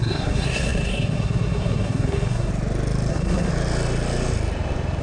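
Motorcycle engine running steadily at low speed in slow traffic, a constant low throb with a slight change in its note about four and a half seconds in.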